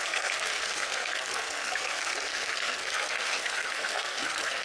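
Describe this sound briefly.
Aquarium bubbles rising and popping in a steady, unbroken stream of many tiny pops.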